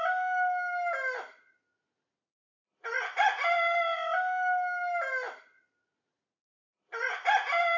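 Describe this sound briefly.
Rooster crowing alarm.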